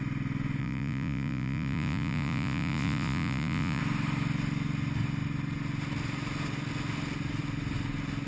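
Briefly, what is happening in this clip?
Cruiser motorcycle engine running steadily while riding.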